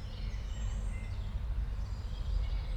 Siemianowice, Miejski park, ambience /w distant city traffic
(Sony PCM D50, DPA4060)